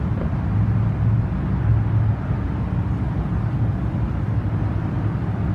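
Steady low outdoor rumble heard from a height, like distant traffic, with no distinct event standing out.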